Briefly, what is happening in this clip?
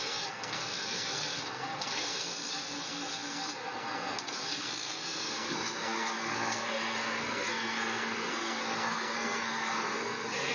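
Spinning sanding drum on a bench motor sanding the rim of a wooden clock face ringed with turned spindles: a steady hiss of abrasive rubbing on wood.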